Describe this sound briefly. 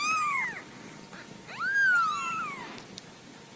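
Newborn kittens mewing in short, high-pitched calls, about six of them.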